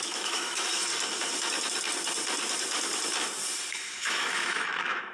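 Fast mechanical rattling and clattering from the film trailer's soundtrack, with a brief high tone and then a loud sharp crash near the end.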